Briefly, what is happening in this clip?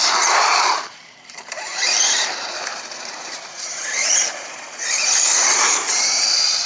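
Redcat Caldera XB 10E electric RC truck's motor whining and its tyres running on asphalt as it drives up and past.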